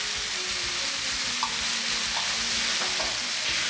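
Chopped tomato, cambuci pepper and red onion sizzling in hot oil in a frying pan while a metal spoon stirs them, with a few light clicks of the spoon against the pan.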